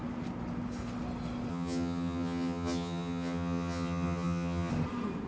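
BFT automatic rising bollard's drive motor humming steadily at one pitch as the bollard rises out of the ground, cutting off about five seconds in when the bollard is fully raised.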